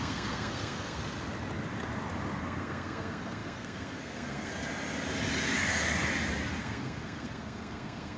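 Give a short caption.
Street traffic running steadily.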